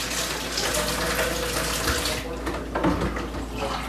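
Water running from a kitchen faucet into the sink, with a brief break about two and a half seconds in.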